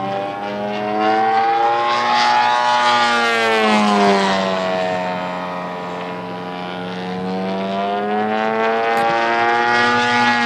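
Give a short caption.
A radio-controlled 3D aerobatic airplane's engine and propeller running in the air.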